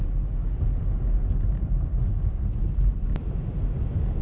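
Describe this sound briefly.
Blizzard wind gusting against a moving car, heard from inside the cabin as a loud, steady low rumble mixed with tyre and road noise.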